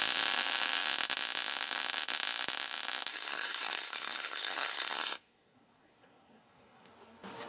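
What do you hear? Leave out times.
Arc welding on scrap steel plate.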